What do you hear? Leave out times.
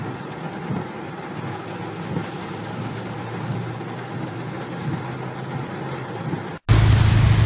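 Rain and road noise heard faintly from inside a car.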